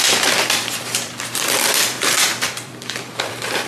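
Brown kraft wrapping paper being pulled open and lifted off a large parcel, crinkling and rustling in irregular bursts, dying down for a moment near the end.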